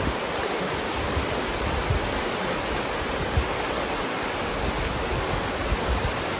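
River water rushing steadily through a narrow rock canyon, with light wind buffeting on the microphone now and then.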